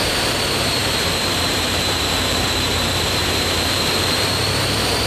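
Single-turbo V8 of a VE SS ute running at a steady speed on a chassis dyno: a loud, even rush with a low hum and a high whine that sags slightly in pitch.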